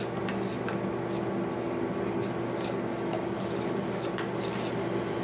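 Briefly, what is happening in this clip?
Hand chisel paring white cedar: short, irregular scraping cuts and small ticks as chips lift from the wood, over a steady low room hum.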